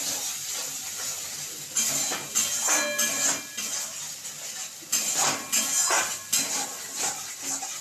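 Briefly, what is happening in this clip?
Masala paste frying in oil in a metal kadai.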